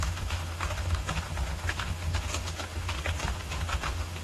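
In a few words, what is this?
keyboard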